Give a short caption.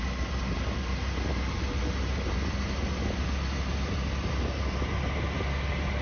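Loud, steady rumble of road and wind noise heard on board a vehicle moving through city traffic, with a faint high whine that comes and goes a few times.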